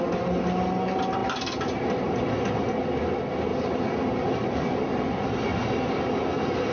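Old-style electric tram in Dalian running along its rails: a steady rumble of wheels on track with a faint whine, and a sharp click about a second in.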